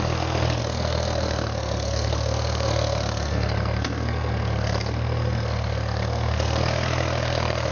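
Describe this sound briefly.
HMT diesel tractor engine running steadily while the tractor tills soil, its low engine note shifting a little several times.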